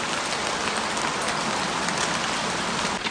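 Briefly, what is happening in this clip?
Light rain falling through the forest.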